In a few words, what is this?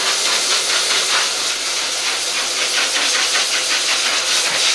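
pet dryer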